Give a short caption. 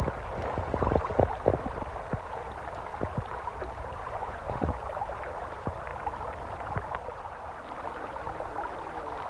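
Small creek gurgling and babbling over rocks in a shallow, steady flow, with many small irregular splashes and clicks.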